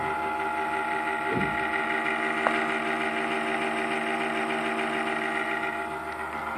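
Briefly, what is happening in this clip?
Corsair CX550M computer power supply running loud, a steady hum made of several fixed tones, the noise the owner finds too loud in this new unit.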